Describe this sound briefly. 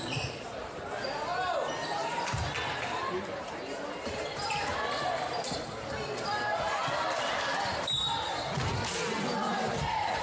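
Basketball game in a gym.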